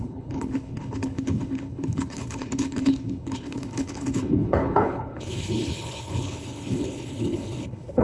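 A paper packet of flower food crackling as its powder is shaken into a glass mason jar, with a couple of knocks about four and a half seconds in. Then a kitchen tap runs steadily for about three seconds as water fills the jar, and a loud knock comes near the end.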